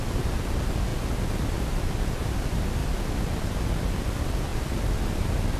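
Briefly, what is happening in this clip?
Steady hiss of a microphone's background noise.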